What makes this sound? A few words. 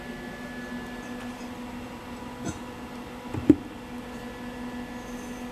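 bearing block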